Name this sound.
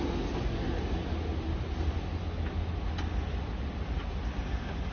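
background rumble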